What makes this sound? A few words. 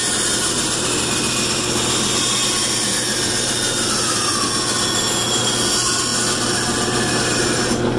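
bandsaw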